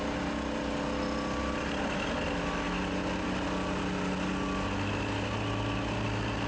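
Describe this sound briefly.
Engines of roadworks machinery running steadily: a constant engine hum.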